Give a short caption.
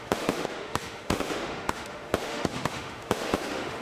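Two consumer fireworks batteries, Funke Frozen Blood and Funke Kamuro Variations, firing together. A few scattered shots come first.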